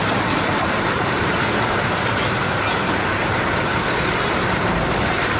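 Heavy-equipment diesel engine running steadily, with a brief louder surge about four and a half seconds in.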